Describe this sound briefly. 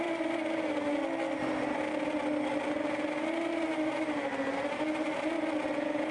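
Quadcopter's electric motors and propellers running steadily, heard from a camera on the frame, the pitch wavering slightly up and down as motor speed shifts.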